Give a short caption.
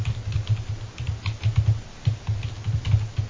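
Fast typing on a computer keyboard: a quick, uneven run of key clicks, each with a dull thud.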